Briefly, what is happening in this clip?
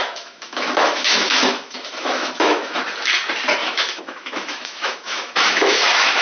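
Cardboard box being opened by hand: scattered scrapes and clicks as a tool is worked along the packing tape.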